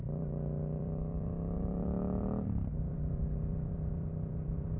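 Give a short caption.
Yamaha XSR700's CP2 parallel-twin engine through an Akrapovič exhaust with the dB killer removed, on the move.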